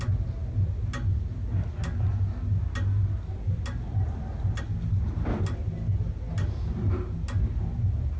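Colonial grandfather clock with a chain-driven movement ticking faintly and steadily, its escapement clicking at an even rate.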